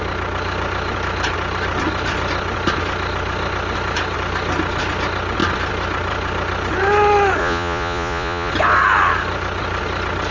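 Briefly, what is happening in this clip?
Steady tractor engine sound running at idle.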